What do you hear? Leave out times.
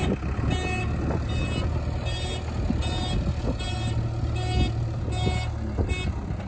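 Heavy diesel engines running.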